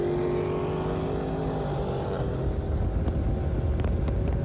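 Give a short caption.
Supercharged V8 engines at wide-open throttle in a side-by-side roll race, heard from inside one of the cars.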